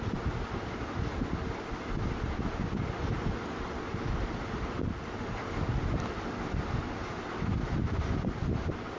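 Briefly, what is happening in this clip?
Steady fan hum with a constant faint whine, under irregular low rumbling and a few soft bumps of handling noise on the microphone.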